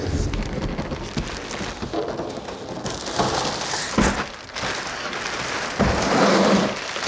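A large cardboard shipping box scraping and knocking as it is lifted up and off a heat pump outdoor unit, with the rustle of plastic wrap being pulled off. There are a few sharp knocks, and the loudest rustling comes near the end.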